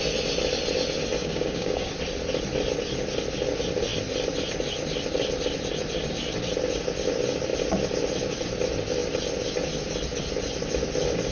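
Damp 1500-grit sandpaper being rubbed back and forth over a filler-primed 3D-printed PLA part: a steady, quick, gritty wet-sanding rub, taking off the black guide coat. Two light knocks break in, one about two-thirds of the way through and one near the end.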